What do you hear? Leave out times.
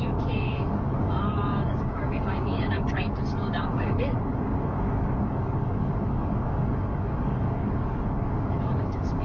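Aston Martin DB11's 4.0-litre twin-turbo V8 heard from inside the cabin, running steadily at cruise.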